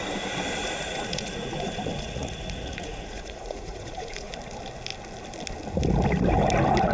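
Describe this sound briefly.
Scuba diver breathing through a regulator underwater.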